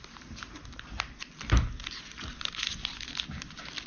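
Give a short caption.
Origami paper rustling and crinkling in many short crackles as fingers fold, open and press the small pieces of a paper spinning top.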